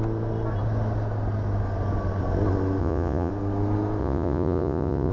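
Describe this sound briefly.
Kawasaki ZX-10R's inline-four engine under way at low speed in traffic, its pitch climbing as it pulls and dropping at each gear change, several times over.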